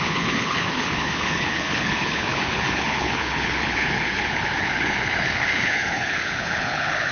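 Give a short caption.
Owner-built twin-turbo Chrysler 300C SRT8 Hemi V8 making a full-throttle pull on a chassis dyno.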